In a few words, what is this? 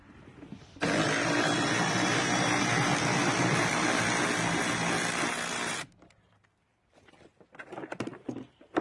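cordless ratchet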